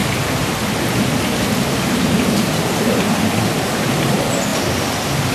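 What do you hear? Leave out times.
Heavy rain falling steadily in a thunderstorm.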